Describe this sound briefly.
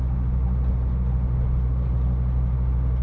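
Steady low drone of a car's engine and road noise, heard from inside the cabin while driving on a winding road.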